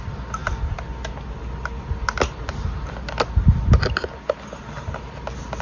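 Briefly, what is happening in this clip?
A small screwdriver clicking and scraping against the plastic housing of a SpectrAlert Classic alarm as it is worked into the seam to pry the case open. Irregular sharp ticks, with a few soft low bumps from handling.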